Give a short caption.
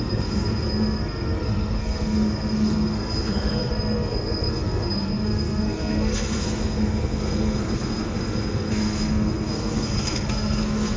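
Steady drone of running checkweigher and conveyor machinery: a low hum with a constant thin high whine.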